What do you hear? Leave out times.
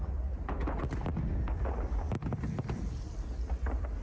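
Fireworks display bursting overhead: repeated deep booms and sharp cracks, coming in clusters one after another, over a continuous low rumble.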